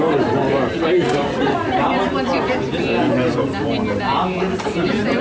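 Indistinct chatter of several voices talking in the room, with no single clear speaker.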